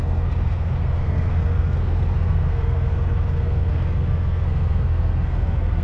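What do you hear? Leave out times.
Heavy truck's diesel engine running at low speed while the truck creeps forward, heard from inside the cab as a steady low drone.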